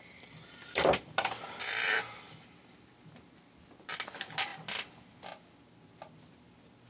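Small metal engine parts and tools being handled on a workbench: a sharp knock about half a second in, a short scraping rub, then a few quick rattles near the middle and faint ticks after.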